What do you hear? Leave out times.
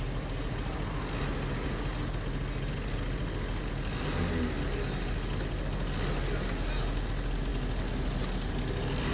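A small petrol go-kart engine runs steadily as the kart drives along the road, with wind rushing over the microphone.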